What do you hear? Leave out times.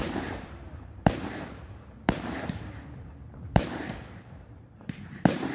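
Aerial fireworks bursting overhead.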